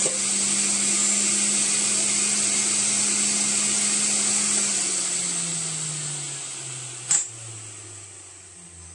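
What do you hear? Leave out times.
Electric centrifugal juicer motor running steadily as celery is pressed down its feed chute, its pitch dipping briefly a few times as the pusher bears down.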